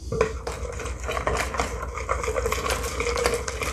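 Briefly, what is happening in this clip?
Wire whisk beating eggs into pancake batter in a mixing bowl: fast, continuous clicking and scraping of the wires against the bowl.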